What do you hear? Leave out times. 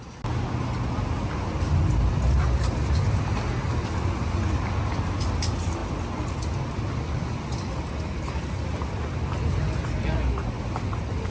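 Wind buffeting the camera microphone.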